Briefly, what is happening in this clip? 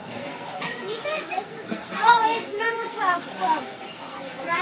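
Children's voices chattering and calling out, with no words clear.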